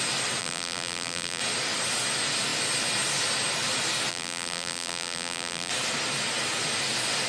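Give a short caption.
Steady jet-aircraft noise.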